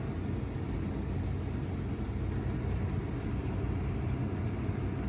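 Steady rumble and rush of a car driving at speed, heard from inside: road and wind noise, even throughout.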